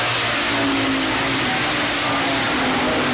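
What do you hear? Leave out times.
Several hobby stock race cars running on a dirt oval, their engines a loud, continuous din with a wavering engine note as the pack passes.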